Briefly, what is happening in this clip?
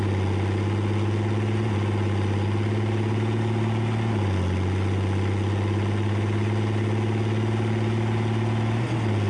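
John Deere 4755's six-cylinder turbo diesel running through an open straight-pipe exhaust, pulling a loaded tri-axle potato trailer.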